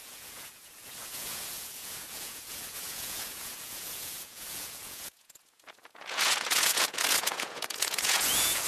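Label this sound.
chainsaw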